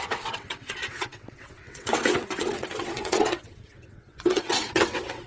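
Dishes being washed: utensils clattering against each other with splashing water, in three bursts with short pauses between them.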